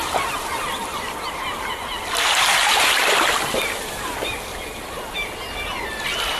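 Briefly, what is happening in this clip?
A flock of gulls calling: a steady chatter of short cries.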